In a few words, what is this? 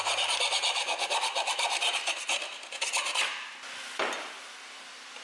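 file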